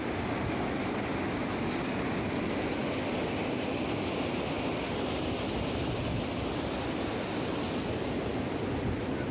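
Steady loud rush of the Yamuna, a fast mountain river tumbling over a boulder-strewn bed, cutting off sharply near the end.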